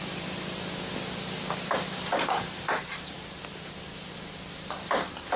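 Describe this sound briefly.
Table tennis ball clicking back and forth between bats and table in a rally.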